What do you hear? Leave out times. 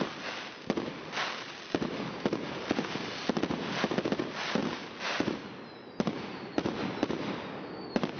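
Aerial fireworks display: a rapid, continuous run of bursts and bangs over dense crackling.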